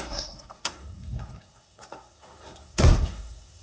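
Interior door with a brass knob being opened: the latch clicks sharply as the knob turns, then a second click and a softer knock follow. About three seconds in comes a heavy thud, the loudest sound.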